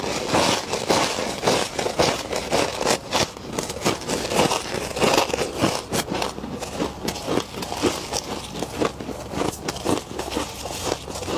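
Freezer frost crunching as it is bitten and chewed: a dense, continuous run of crackles and snaps.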